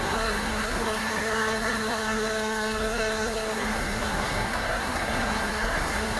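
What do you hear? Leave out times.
Air rushing past the camera of a radio-controlled model airplane gliding with its motor off.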